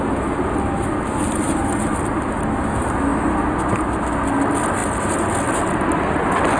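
Steady background hum of road traffic, with a few faint scattered clicks.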